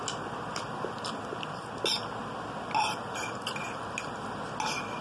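A person chewing a mouthful of egg noodles with soft wet mouth clicks, and a few sharper clicks about two, three and nearly five seconds in, over a steady background hiss.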